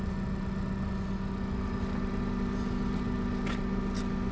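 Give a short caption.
The engine of the equipment lifting the truck cab runs steadily at a constant speed.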